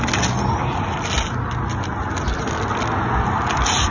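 Paper rustling and crinkling as a gift is unwrapped from a gift bag and tissue paper, with a louder crinkle near the end.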